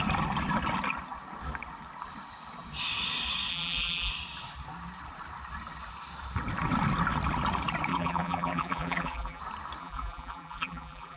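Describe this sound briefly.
Scuba diver breathing through a regulator.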